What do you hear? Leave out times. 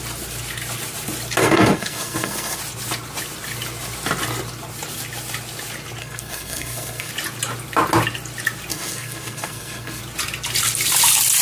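Tap water running through a hose into a stainless steel sink, splashing over a spoon and the basin as they are rinsed. It runs in two long stretches after a quiet start, with a short break between them.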